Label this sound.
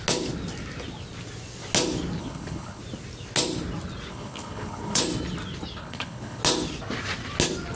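hammer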